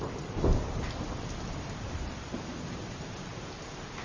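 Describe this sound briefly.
Pouring rain falling steadily.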